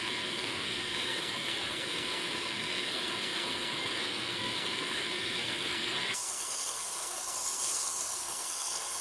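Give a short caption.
Sandblasting cabinet nozzle hissing steadily as aluminum oxide media blasts old paint off a Duncan parking meter's cast housing.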